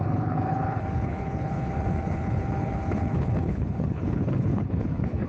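Yamaha R15 V3's 155 cc single-cylinder engine running steadily in third gear at about 50 km/h, heard from the rider's seat with wind rushing over the microphone.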